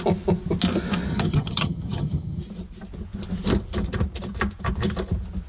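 Hands working hoses and fittings in a jet ski engine bay: irregular clicks, taps and rubbing, over a steady low hum.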